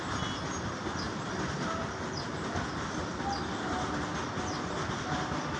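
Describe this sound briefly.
Long freight train of hopper wagons rolling past close by on a short steel girder bridge: a steady, loud rumble and clatter of wheels over the rails. Short, high-pitched wheel squeals come and go throughout.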